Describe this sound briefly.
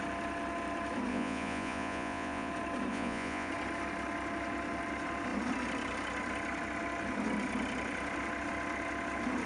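Massey Ferguson 5245 tractor's three-cylinder diesel running steadily under load, driving a Dasmesh paddy thresher whose spinning drum adds a steady whine over the engine.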